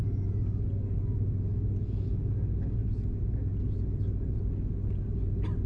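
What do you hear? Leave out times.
Steady low rumble of an airliner cabin, the engine and airflow noise heard from a passenger seat.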